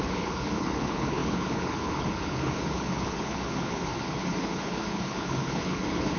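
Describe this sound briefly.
Mazak VCN-510CII CNC vertical mill (12,000 rpm spindle) cutting metal under flood coolant: a steady mix of spindle whine, cutting noise and coolant spray.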